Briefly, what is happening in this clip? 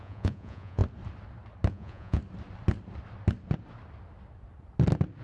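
Daytime fireworks display.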